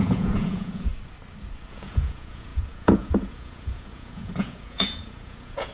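Ceramic dishes handled and set down on a wooden tabletop: rustling at first, then a few separate knocks and a short ringing clink about five seconds in.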